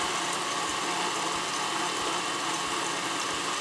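Electric stand mixer running steadily at speed, its flat beater churning butter and egg cake batter in a glass bowl.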